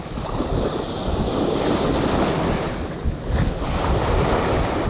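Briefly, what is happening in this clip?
Sea waves washing on the shore, with wind rumbling on the microphone.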